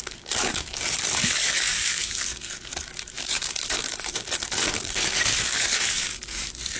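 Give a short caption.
Plastic trading-card pack wrappers crinkling and tearing as packs are handled and ripped open, the crackle coming and going with a few sharp snaps.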